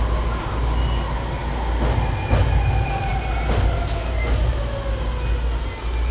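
E231-series commuter train car running on the rails and slowing, heard from inside the car as a steady low rumble with a few wheel clicks. In the middle a whine slides down in pitch as the train decelerates, and thin high squealing tones come in during the second half.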